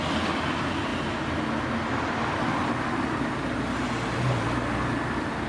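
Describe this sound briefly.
Caterpillar 323D tracked excavator's six-cylinder diesel engine running steadily under load while it digs, with a few sharp knocks now and then. Cars pass on the street in the foreground.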